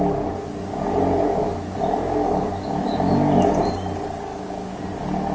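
Volkswagen MK7 Jetta's engine running at low speed as the car rolls slowly up the driveway, a low rumble that swells and eases several times. Birds chirp faintly in the background.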